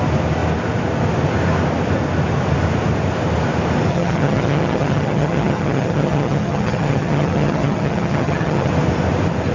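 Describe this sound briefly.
Steady rush of air from the electric blowers that force air through paddy drying bins.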